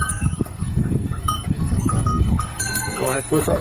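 Cattle in a corral: a bell clanking irregularly among knocks and shuffling, with a short call near the end.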